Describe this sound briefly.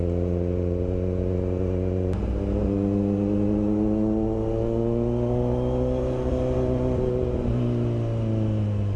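Kawasaki Z900's inline-four engine running under way, ear-splittingly loud.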